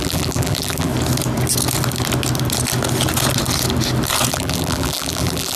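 Cellophane wrapper of a trading-card cello pack crinkling and tearing as it is worked open by hand, a rapid irregular series of crackles with louder rips near the end.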